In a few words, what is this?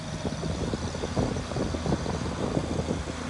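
pony engine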